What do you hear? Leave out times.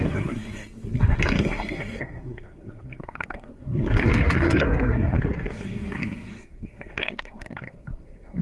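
A diver breathing underwater through a regulator.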